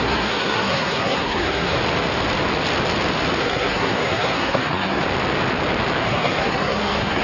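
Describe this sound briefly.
Steady, even rushing hiss of wind on the onboard camera's microphone as the FPV flying wing cruises, with no separate motor tone standing out.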